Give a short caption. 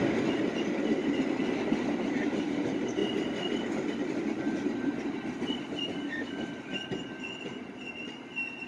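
Metra bilevel commuter train running along the station platform: a loud rolling rumble that fades as the train slows.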